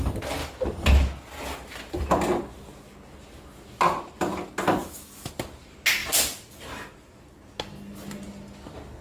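Loaded wire dish rack of a Bosch dishwasher being pushed in on its rails, with a string of metal clunks and knocks, the heaviest about a second in, and a short scrape near the end.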